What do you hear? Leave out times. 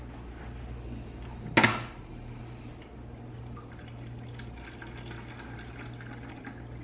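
Water poured from a gooseneck kettle into a Keurig coffee maker's reservoir, among sharp clunks and clicks of the kettle, its base and the reservoir lid being handled. A steady low hum runs underneath.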